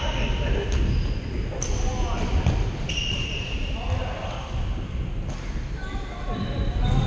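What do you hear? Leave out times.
A futsal ball being kicked and bouncing on a hardwood sports-hall floor.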